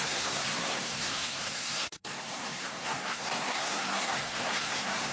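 Steady hiss of a fire hose's water jet spraying onto burning brush and peat, cut off for a moment about one and a half seconds in.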